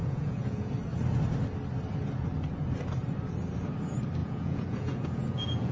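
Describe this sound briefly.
Shantui hydraulic excavator's diesel engine running steadily under load.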